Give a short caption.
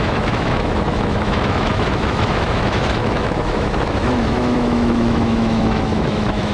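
Benelli TRK 502's parallel-twin engine through its stock exhaust, cruising at steady throttle, heard from the rider's seat with wind buffeting the microphone.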